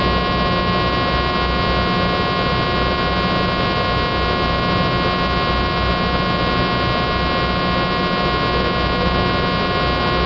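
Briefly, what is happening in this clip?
Steady electrical mains hum with many even overtones, holding one unchanging level throughout.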